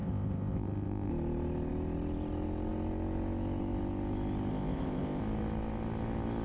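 Lifan KPM 200's single-cylinder engine pulling the motorcycle up to speed, its pitch rising slowly and steadily as it accelerates.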